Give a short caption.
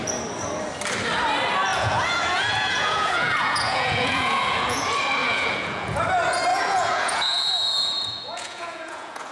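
Sounds of a girls' basketball game in a school gym: a ball bouncing on the hardwood and voices of players, coaches and spectators shouting and talking throughout.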